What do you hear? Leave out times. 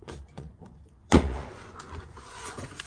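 Plastic car door trim panel being pried off its clips and handled: scraping, rustling and light knocks.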